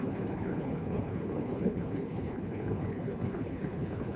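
Running noise inside a motor car of an ex-Tokyu 8500 series electric commuter train: a steady rumble of wheels on the rails and running gear, with a faint thin high whine in the first two seconds.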